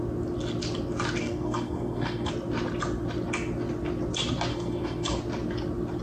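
Close-up chewing of a sauce-coated broccoli floret: soft wet crunches and mouth clicks at an irregular pace, several a second, with a few louder ones in the second half, over a faint steady hum.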